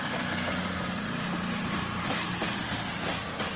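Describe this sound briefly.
A CrossCountry Voyager diesel multiple unit, two units coupled, running past along the platform. Its underfloor diesel engines make a steady low drone.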